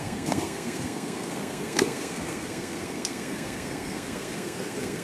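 Muddy floodwater of a flash flood rushing steadily down a stony desert wadi, a continuous rushing noise, with a few brief ticks, the loudest about two seconds in.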